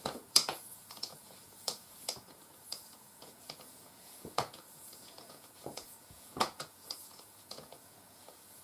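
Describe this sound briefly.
Power cord being wound around the handle of a Maytag Satellite canister vacuum: irregular light clicks and taps as the cord knocks against the handle and body.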